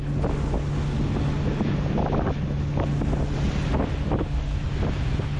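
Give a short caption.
Wind buffeting the microphone and water rushing along a sailboat's hull in a freshening breeze, with a steady low hum underneath.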